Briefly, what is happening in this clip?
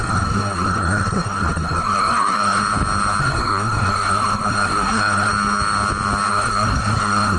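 Multirotor tricopter's three brushless motors and propellers running at hover power, heard from the camera mounted on the craft: a steady multi-tone motor whine.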